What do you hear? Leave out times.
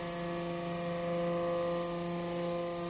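Hydraulic metal-chip briquetting press running, its hydraulic power unit giving a steady hum.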